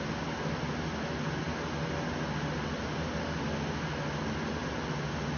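Steady whir of many running cooling fans, with a constant low hum under it. The small screwdriver work on the graphics card is not heard above it.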